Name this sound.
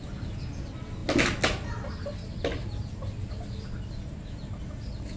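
junglefowl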